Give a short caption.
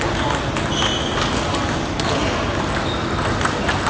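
Table tennis ball knocked back and forth in a rally: a run of sharp light clicks as the plastic ball strikes the bats and the table, over a steady murmur of voices.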